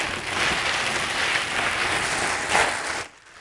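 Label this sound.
plastic wrap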